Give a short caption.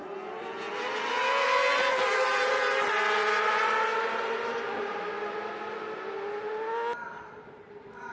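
Racing motorcycles passing at high revs, one after another, their engine notes rising as they come close and sliding down as they pull away.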